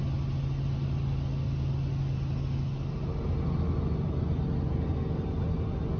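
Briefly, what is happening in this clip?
Steady drone of a small helicopter's engine and rotors heard from inside the cabin in flight, with a strong low hum.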